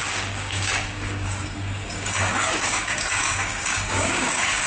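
Nylon fabric rustling and soft handling noises as a black waterproof cover and a long padded bag are moved and smoothed by hand, in scattered brief strokes over a steady low hum.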